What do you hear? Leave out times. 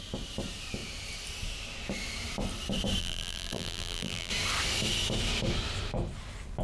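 Marker pen writing on a whiteboard.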